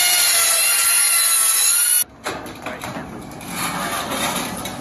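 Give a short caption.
Cordless circular saw cutting through a steel roofing panel.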